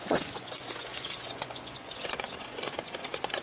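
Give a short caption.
Scattered light clicks and taps of handling at a table saw's fence and top while the saw is off.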